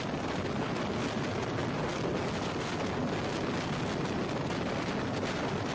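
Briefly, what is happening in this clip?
Loud, steady rushing noise: wind buffeting the microphone over a constant engine-like drone.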